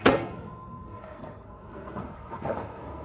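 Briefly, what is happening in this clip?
Skateboard wheels rolling on rough concrete, with sharp clacks of the board.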